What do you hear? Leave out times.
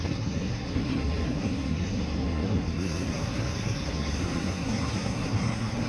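Cleereman Lumber Pro sawmill and its log carriage and conveyor running: a loud, steady machine drone with a constant hum.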